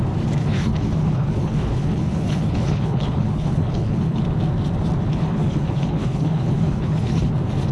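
Steady low drone of an airliner cabin in flight, with faint intermittent rustling as a fabric travel pillow is handled.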